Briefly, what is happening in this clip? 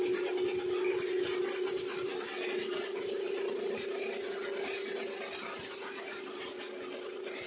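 Big-article plastic scrap grinder running and grinding plastic scrap: a steady machine hum under a rough, uneven crunching noise.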